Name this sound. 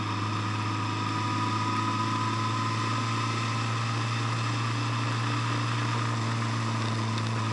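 vehicle engine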